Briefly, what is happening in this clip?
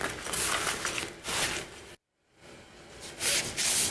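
Camping gear being handled, in short cut-together takes.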